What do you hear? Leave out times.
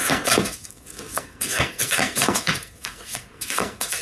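A deck of oracle cards being shuffled and handled: a run of soft, irregular clicks and rustles of card against card.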